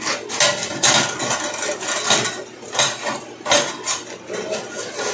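A small brush scrubbing dirt and cockroach debris out of the inside of a toaster, in short, uneven strokes.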